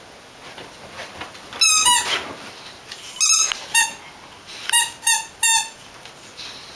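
Squeaky toy ball being squeezed in a puppy's jaws, giving a run of short, sharp squeaks. They start about one and a half seconds in, come in small clusters, and end with three quick, evenly spaced squeaks.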